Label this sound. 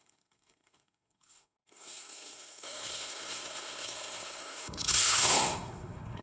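handheld vacuum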